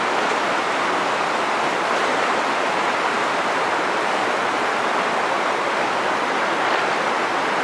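Steady rushing of floodwater running below the dam's spillway, an even unbroken roar of water.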